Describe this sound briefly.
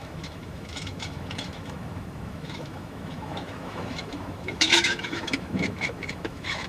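Scattered small clinks, taps and scrapes, as of hard objects being handled, over a steady background hiss.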